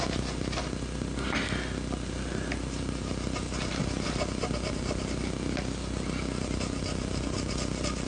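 Guitar pick scraping and rubbing sticky adhesive residue off a bass's gloss-finished body: faint and scratchy, with small ticks and a few sharper clicks, over a steady low hum.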